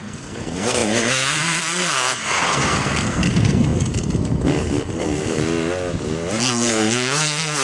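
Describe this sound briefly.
Enduro dirt bikes racing on a cross-test course, engines revving up and dropping back again and again through gear changes and turns.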